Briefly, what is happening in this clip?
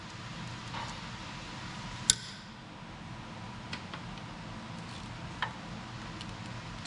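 Wrench work on the turbo bolts of an LBZ Duramax: a few sharp metallic clicks and clinks as the bolts are worked loose, over a steady low hum. The bolts come out without twisting off.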